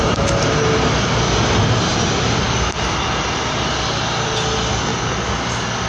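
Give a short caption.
New York City subway train running through the station: a steady rumble and rattle with a low hum and a thin high whine.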